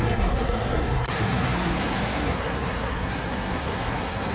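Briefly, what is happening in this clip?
Road traffic noise.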